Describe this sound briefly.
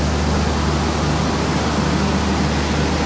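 Electric-hauled express train with LHB coaches departing and rolling past close by: a steady rumble of wheels and running gear with an electric hum.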